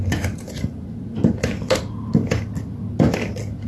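Stampin' Seal tape runner pressed and run along a cardstock panel to lay adhesive strips: a series of faint clicks and taps, about eight over four seconds.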